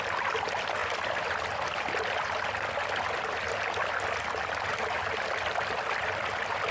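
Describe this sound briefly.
Steady running water like a babbling stream, an even trickling rush with little bass that keeps on without change.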